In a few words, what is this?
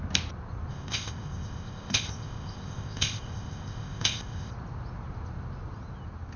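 typewriter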